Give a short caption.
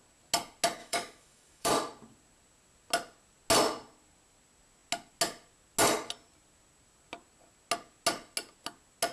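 Small hammer tapping metal parts into an AR-15 lower receiver, each strike sharp with a brief metallic ring.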